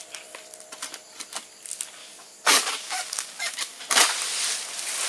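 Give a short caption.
Oil palm fronds and dry leaf litter rustling and crackling in dense bursts.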